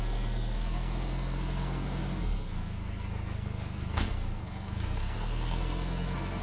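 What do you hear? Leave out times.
Lifted Toyota Hilux off-road truck's engine running at low revs as the truck turns and backs up slowly.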